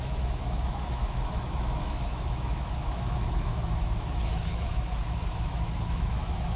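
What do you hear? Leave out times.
Car driving at speed: a steady low drone of engine and road noise.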